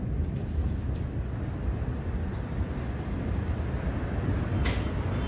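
Low, steady rumble in the aftermath of the huge Beirut port explosion as its smoke cloud rises, with a brief crack about five seconds in.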